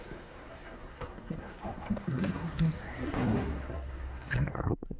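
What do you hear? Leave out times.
Sea water lapping and splashing around a camera held at the surface, growing louder as it goes.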